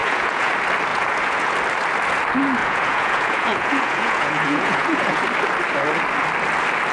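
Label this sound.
applause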